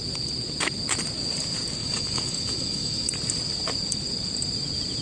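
Night insects singing a steady high-pitched trill, with a few sharp clicks about half a second in and once more near the middle.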